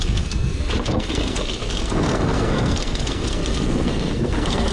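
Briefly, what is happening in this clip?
Mountain bike descending a dirt trail: tyres rumbling over the ground, with the frame and chain rattling irregularly over bumps.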